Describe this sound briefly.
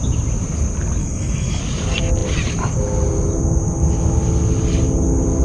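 Insects droning steadily at a high pitch over a low outdoor rumble.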